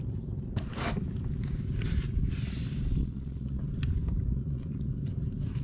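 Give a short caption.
Scattered knocks and scrapes on a plastic kayak's deck as a freshly caught tilapia is handled, over a steady low rumble.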